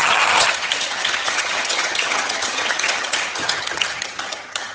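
Audience applauding, loudest at first and gradually dying away near the end.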